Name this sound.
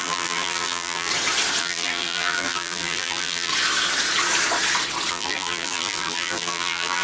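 water spray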